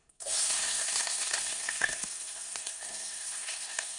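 Sliced onions and whole spices dropped into hot mustard oil in a pot: a loud sizzle that starts suddenly about half a second in and slowly eases, with scattered crackles.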